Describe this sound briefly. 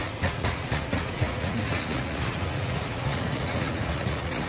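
Freight train wagons rolling past close by, their wheels clicking steadily over the rail joints over a continuous rumble.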